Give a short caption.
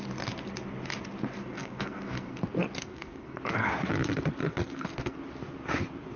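Close rustling, scraping and tearing of sticky packing tape being picked and pulled at on a cardboard box, with scattered clicks and handling noise close to the microphone.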